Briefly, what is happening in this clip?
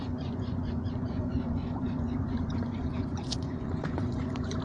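Fisher 55 12-volt electric trolling motor running with a steady hum, with water trickling and lapping along an inflatable boat's hull.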